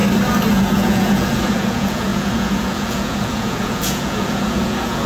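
Steady roar and hum of a glass studio's gas-fired furnace and its blower, with one brief tick about four seconds in.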